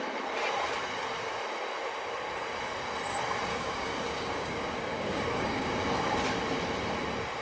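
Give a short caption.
Loaded coal hopper wagons of a freight train rolling past: a steady rumble of wheels on rail.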